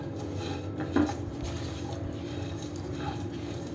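A spatula stirring and scraping dry whole spices (cumin, carom seeds, peppercorns, black cardamom pods, cloves) around a hot nonstick kadhai, with one light knock about a second in. The gas is off and they are kept moving so they don't scorch in the still-hot pan.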